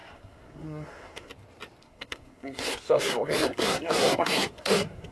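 A cordless drill driving a drywall screw into a wooden board. There is a short whir about a second in, then the drill runs in uneven spurts under load for about two seconds near the end as the screw goes in.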